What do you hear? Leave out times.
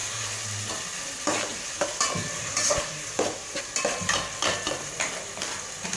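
Chopped onions, tomatoes and green chillies sizzling in hot oil in an aluminium pot, stirred with a metal spatula that scrapes and clicks against the pot at irregular intervals.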